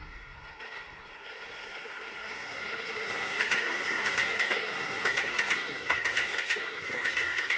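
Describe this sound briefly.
Keisei 3700-series electric commuter train passing close at speed on a curve.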